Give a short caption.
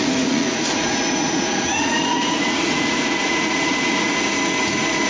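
CNC lathe running a turning cut.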